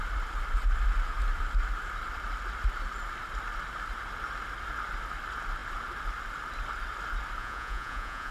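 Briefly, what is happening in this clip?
Small stream running over stones and little cascades, a steady rush of water.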